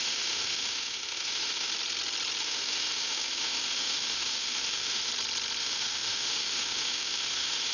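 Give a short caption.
Vintage Singer sewing machines with direct-drive potted motors and gear drive (a 201-2 and a 15-91) running at speed with no fabric, one after the other.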